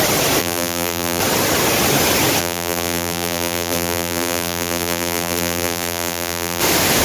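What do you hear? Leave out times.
Steady rushing of a mountain stream cascading over rocks, an even wash of water noise with no change.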